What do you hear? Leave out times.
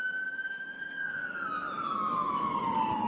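Emergency vehicle siren wailing.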